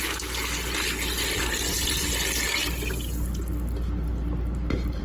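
Water being poured into the Ninja Foodi's metal inner pot over dry penne and frozen meatballs. A heavy pour for about three seconds, then a lighter steady flow, with one sharp click about five seconds in.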